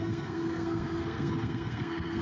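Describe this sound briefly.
Wind buffeting the microphone over a steady background of city traffic, with a constant hum.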